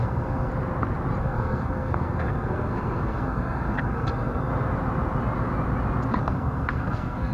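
Tennis racket striking the ball on a serve: one sharp pop about six seconds in, with a fainter knock about half a second later, over steady outdoor background noise and a few faint ticks.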